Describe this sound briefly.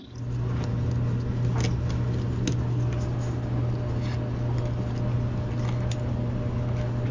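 Clicks and knocks of a metal panel and trim being handled.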